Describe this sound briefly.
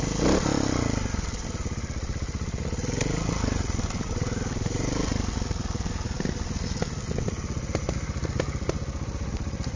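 Trials motorcycle engine running at low revs with a few brief rises and falls in pitch as it creeps down a steep slope. Frequent small cracks and knocks from dry leaves, twigs and stones under the tyres run over it.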